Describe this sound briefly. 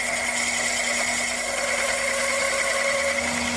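Metal lathe running with a steady hum while a boring bar cuts a tapered centre hole in a spinning ash wagon-hub block.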